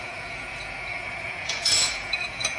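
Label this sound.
cooking utensils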